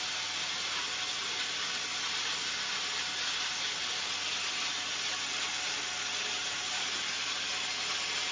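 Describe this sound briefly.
A180 corn mill driven by a 2.2 kW electric motor, running under load with its pair of grinding plates cracking corn kernels into grits. It makes an even, dense grinding hiss with a faint hum beneath and no breaks.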